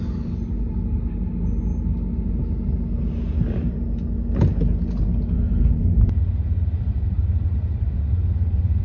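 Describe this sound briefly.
Low rumble of a car's engine and road noise heard inside the car, with a few short knocks and clicks.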